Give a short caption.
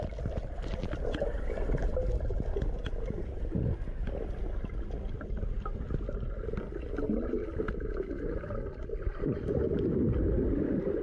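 Muffled rushing and gurgling of water heard through an underwater camera's housing, with scattered small clicks, as a hooked grouper is hauled up on the line.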